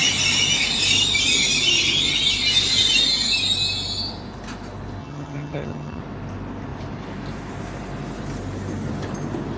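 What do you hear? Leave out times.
Vy Stadler FLIRT electric train's brakes squealing in several high tones as it comes to a stop at the platform.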